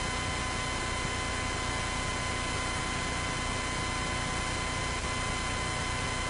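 Steady hiss and hum from a VHS tape with no programme sound, with a faint high whine held at one pitch throughout.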